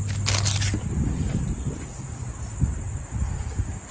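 Handling of a plastic parts bag and a small adhesive-backed plate: a short crinkling rustle about half a second in, then faint small taps and handling sounds. A low hum underneath stops about a second in.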